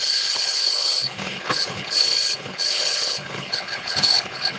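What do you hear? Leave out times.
A hollow-chisel mortising machine plunging its square chisel and auger bit into a wooden rail again and again, with knocks as it cuts.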